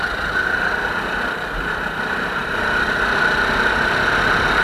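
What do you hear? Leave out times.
Go-kart engine running at speed, heard from on board, its pitch rising and falling gently with the throttle.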